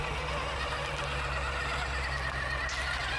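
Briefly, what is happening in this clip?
Electric motors and gear drivetrains of 1/10-scale RC crawler trucks whining as they drive across ice.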